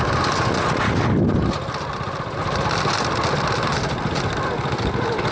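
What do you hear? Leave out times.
Small engine running steadily close by.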